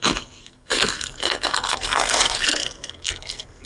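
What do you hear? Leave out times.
Irregular crunching and rustling sounds close to the microphone.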